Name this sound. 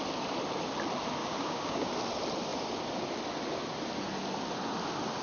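stream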